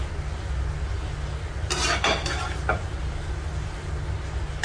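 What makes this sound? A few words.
stir-frying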